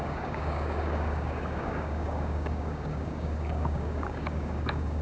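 A steady low hum like a running engine, under a haze of wind noise, with a few faint light ticks near the end.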